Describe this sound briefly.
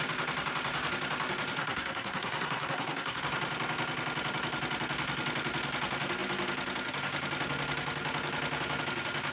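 CNY portable embroidery machine stitching a design.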